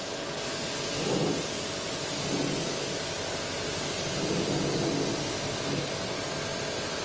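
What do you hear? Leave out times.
NESCO high-pressure washer running, its jet spraying onto concrete slabs with a steady hiss over a steady motor hum.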